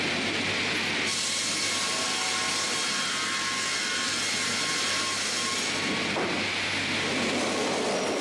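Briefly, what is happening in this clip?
Automated double-bladed circular sawmill running over a steady motor hum, its blades sawing a spruce log in repeated passes.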